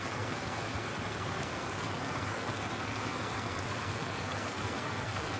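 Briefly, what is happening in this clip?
Flowing water: a stream rushing steadily and evenly, with no breaks.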